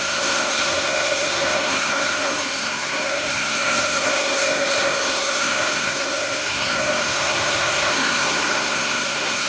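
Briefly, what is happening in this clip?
Dyson DC07 upright vacuum cleaner running on carpet: a steady motor whine over the hiss of rushing air as it picks up scattered dry debris.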